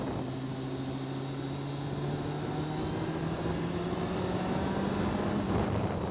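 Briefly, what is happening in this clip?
Kawasaki Z750R's inline-four engine running at moderate revs, around 5,000 rpm on light throttle, its pitch rising several times as the bike accelerates and dropping back between. Heavy wind noise on the microphone runs over it.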